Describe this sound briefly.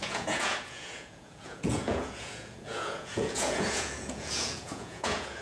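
A man doing burpees on a gym floor.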